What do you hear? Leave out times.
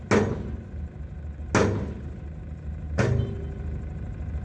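Escort Hydra 14 crane's engine running steadily.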